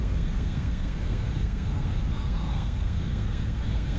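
Wind buffeting the camera's microphone: a loud, steady, low rumble. A faint short call is heard about two seconds in.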